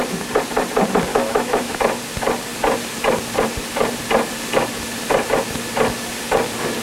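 Keys being typed on a computer terminal keyboard: a run of short, sharp clacks at about three or four a second, uneven in spacing, over a steady faint electrical hum.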